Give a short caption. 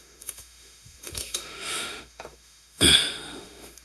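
Trading card handled by hand: slid into a clear plastic penny sleeve with soft rustling and light clicks.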